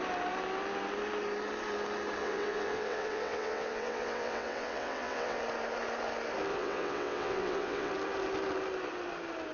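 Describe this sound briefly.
Countertop blender running at high speed, puréeing soaked cashews and squash with agave and lemon juice into a thick filling.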